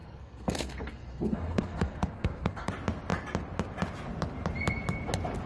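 Fingertips tapping on the crust of a freshly baked no-knead bread loaf, a quick even run of sharp taps at about four or five a second, a check that the loaf is baked through.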